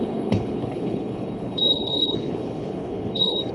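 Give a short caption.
Induction cooktop's control panel beeping as its buttons are pressed to set the heat.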